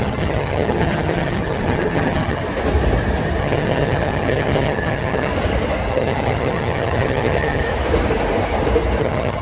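Loud, steady rumble of a passing vehicle, easing off near the end.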